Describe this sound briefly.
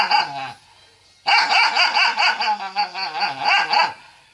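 A dog vocalizing in three long, wavering howl-like stretches, its pitch wobbling up and down, with short breaks between them.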